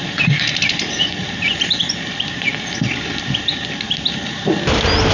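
Small finches chirping and twittering at a hanging seed feeder: many short, high calls, scattered and overlapping, with a few soft thumps. Near the end the background changes to a steadier outdoor hiss.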